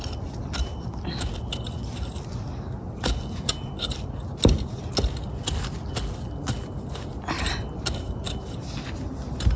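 Hand-weeding in a garlic bed: a string of short snaps, clicks and rustles as weeds are pulled from the soil, with one sharp knock about halfway through.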